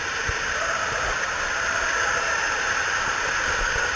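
Water rushing down an enclosed water-slide tube as a rider slides through it: a steady hiss.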